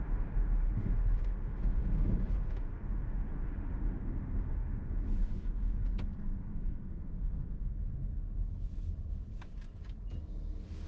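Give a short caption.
Car engine and road noise heard from inside the cabin while driving: a steady low rumble.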